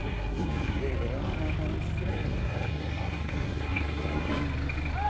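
Busy street ambience: a steady low rumble with the faint chatter of people nearby.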